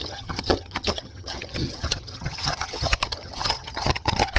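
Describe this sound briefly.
German Shepherd chewing and tearing at roasted meat on the bone, picked up close by a small microphone: dense, irregular wet chewing, crunching and crackling.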